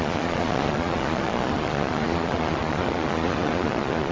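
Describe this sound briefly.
Close-up of a gorge stream's cascade, white water rushing steadily down a rock slab with a continuous, loud wash of noise.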